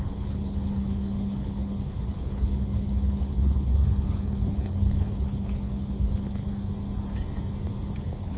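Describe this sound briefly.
Cabin noise of an aircraft taxiing.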